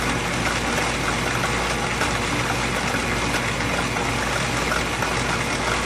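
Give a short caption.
Atlas metal lathe running steadily under power, machining a block held in a four-jaw chuck, with a steady motor and gear whine.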